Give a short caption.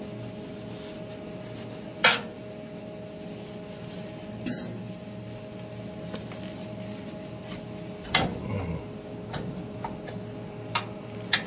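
A steady hum with a few sharp clicks and knocks.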